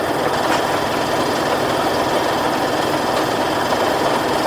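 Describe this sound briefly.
Electric sewing machine sewing a long straight basting stitch along the top edge of a loosely woven fabric ruffle, to be pulled up into gathers. After a brief sound and a short pause.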